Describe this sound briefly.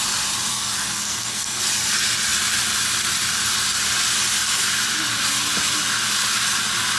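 Boneless pork shoulder roast sizzling as it is laid into a hot oiled pan to brown.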